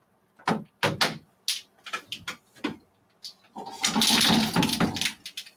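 Takadai braiding stand being worked by hand: wooden tama bobbins and the frame's wooden parts clacking, a run of separate knocks followed about three and a half seconds in by a longer sliding rattle as threads and bobbins are moved across.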